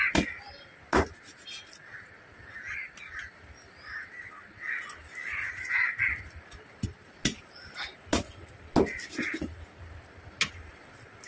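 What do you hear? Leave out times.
Steel cleaver chopping through fish on newspaper over bare ground.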